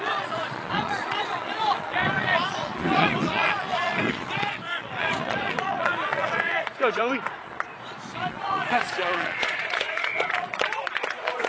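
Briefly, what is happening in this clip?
Overlapping shouts and calls from rugby players and touchline spectators.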